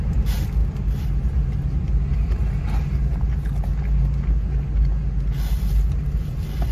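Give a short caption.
Close-up eating sounds: chewing of beef bulgogi and fried rice, with a few short clicks and scrapes of a plastic fork against a foam takeout box, over a steady low rumble inside a car.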